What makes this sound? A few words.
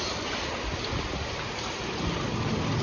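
wind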